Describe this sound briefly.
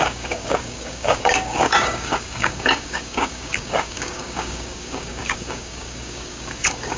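A person chewing a mouthful of steamed pumpkin-leaf rice wrap close to the microphone: faint, irregular wet chewing clicks and smacks.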